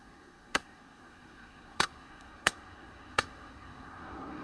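Five sharp knocks spaced unevenly over about three and a half seconds: a deeply hooked bass being struck on the head to kill it.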